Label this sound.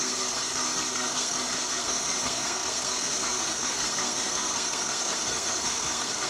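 engine cranking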